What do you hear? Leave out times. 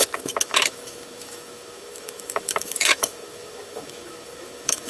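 Scattered sharp clicks and clinks of hands working with heat-shrink tubing, a plastic parts tray and a pair of tongue-and-groove pliers used to stretch the tubing open.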